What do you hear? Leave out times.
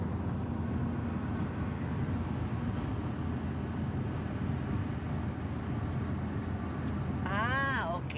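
Steady engine and road noise heard from inside a truck cab cruising at motorway speed.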